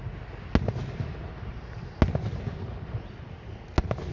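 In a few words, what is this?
fireworks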